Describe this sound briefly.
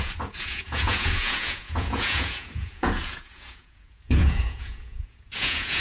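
Clear plastic wrapping crinkling and rustling as a new chainsaw is pulled out of its bag and handled.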